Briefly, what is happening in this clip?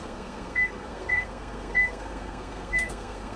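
Convection microwave oven's control panel giving five short, single-pitched beeps as its buttons are pressed, over the steady hum of the oven running.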